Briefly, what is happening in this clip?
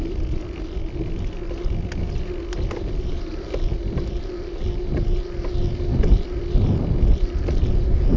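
Wind buffeting and road rumble picked up by a bicycle-mounted camera while riding, with a steady hum underneath and a few sharp clicks from bumps.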